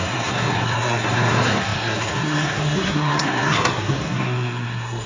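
A motor vehicle passing on a nearby road, its engine hum swelling through the middle and easing off near the end, with a few light clicks about three seconds in.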